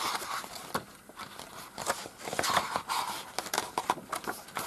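Pages of an oversized hardcover book being flipped one after another: faint, irregular paper rustling and flapping with small soft taps.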